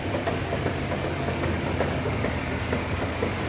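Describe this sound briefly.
A Kobelco SK350LC-10 crawler excavator's diesel engine running steadily.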